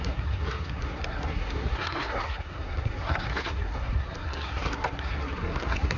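Glacier ice snapping and crackling in the water around a kayak: many small, irregular pops and clicks over a steady low rumble.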